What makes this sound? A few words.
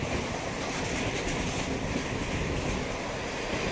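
freight train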